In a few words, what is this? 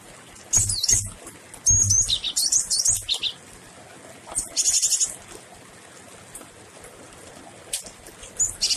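tit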